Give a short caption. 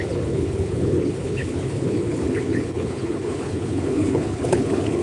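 Small birds chirping a few times in short, high calls over a steady low rumble.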